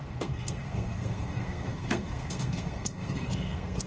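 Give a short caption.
A knife clicking and tapping irregularly against a steel tray as roasted chicken is cut apart, over a steady low hum.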